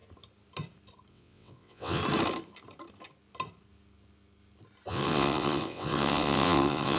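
Sewing machine stitching fabric and buckram around a curved round neckline: a few short spurts of stitching while the cloth is turned, then a steady run of about two and a half seconds near the end.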